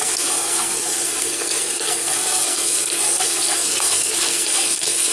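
Crushed garlic sizzling steadily in sesame and vegetable oil in a wok, with light scattered taps of wooden chopsticks stirring it.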